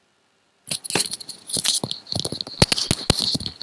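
A burst of small clicks and rattling, with three sharper, heavier knocks about two and a half seconds in.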